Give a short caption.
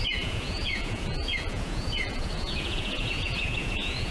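Lesser spotted eagle chick giving food-begging calls.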